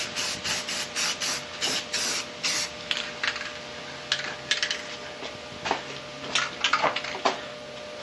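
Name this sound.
spray paint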